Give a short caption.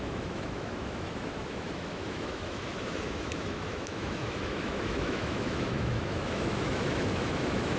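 Ocean surf washing and churning against the jetty rocks, with wind buffeting the microphone.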